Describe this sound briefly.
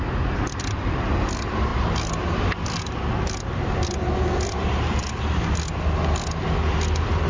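A car engine idling steadily.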